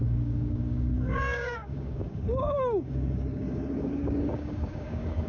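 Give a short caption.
Steady low rumble of a car's engine and tyres, heard from inside the moving car.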